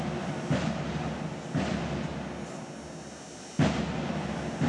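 Marching bass drum struck in heavy single beats, each ringing on: two about a second apart, a pause of about two seconds, then two more.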